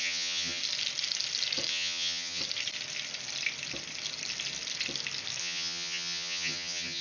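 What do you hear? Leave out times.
Chapli kabab patties of spiced minced meat shallow-frying in hot oil in a flat griddle pan.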